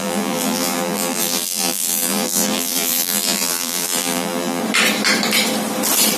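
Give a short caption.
Batteries being fitted into a small plastic tent lantern: irregular clicks, taps and rattles of hard plastic and metal, in clusters.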